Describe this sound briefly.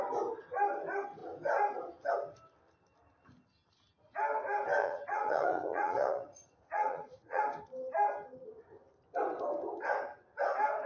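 Dogs in shelter kennels barking in rapid, near-continuous volleys.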